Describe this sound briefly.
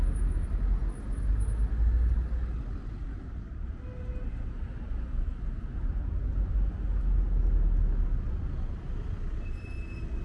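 Street traffic: cars and a coach running and moving slowly past close by, a steady low rumble with a few short high chirps.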